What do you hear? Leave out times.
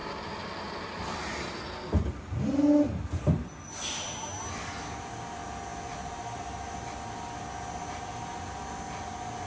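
Miyano BND-42S5 CNC lathe running its machining cycle.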